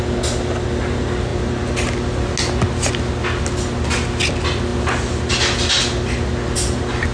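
Small plastic jar of nail gel and its protective film being handled and peeled: light taps and rustles, one sharp click about two and a half seconds in, and a short crinkle later on, over a steady low hum.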